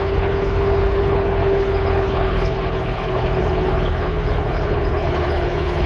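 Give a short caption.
Pickup truck driving on a dirt road, heard from inside the cab: a steady engine drone with a whine that drifts slightly in pitch, over a low road rumble.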